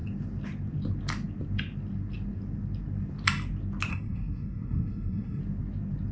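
A person eating kubboos flatbread dipped in mutton gravy: soft chewing and mouth sounds with a few short, sharp clicks, over a steady low hum.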